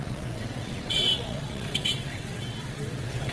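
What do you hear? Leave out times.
A vehicle engine runs close by amid street traffic noise with a steady low rumble.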